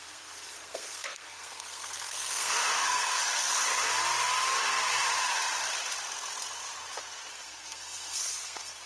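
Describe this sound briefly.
2002 Chevrolet Trailblazer's 4.2-litre inline-six idling, a steady rushing hum.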